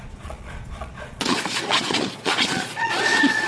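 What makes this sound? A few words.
animal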